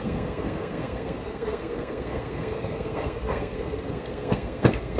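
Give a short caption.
Wheels of a moving Indian Railways passenger coach running over the track, heard from the coach's open doorway: a steady rumble with a constant hum.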